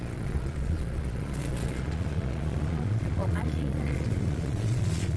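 A steady low rumble, with brief faint voices about three seconds in.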